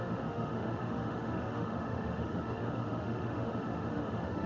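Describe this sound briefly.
A steady mechanical hum and hiss with a few faint held whining tones, unchanging throughout.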